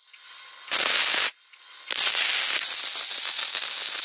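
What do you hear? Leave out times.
Electric arc welding on steel, crackling and sizzling in bursts as the arc is struck and broken.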